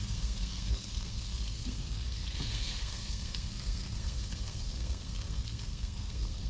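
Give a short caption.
Small trout fillets sizzling steadily in olive oil and butter in a hot cast-iron skillet, frying on the pan's leftover heat after the burner has been switched off.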